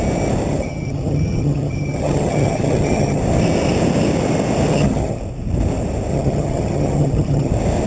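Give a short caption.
Loud wind noise on the camera microphone from the airflow of a paraglider in flight, rising and easing unevenly.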